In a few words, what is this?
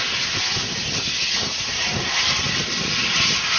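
steam locomotive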